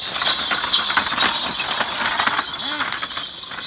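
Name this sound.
water buffalo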